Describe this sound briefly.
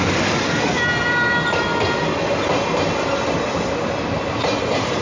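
Steam locomotive C58 363 approaching with quick, regular exhaust beats.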